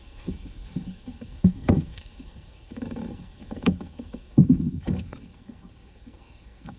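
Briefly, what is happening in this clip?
Handling noises in a plastic fishing kayak while a small bowfin is unhooked with pliers.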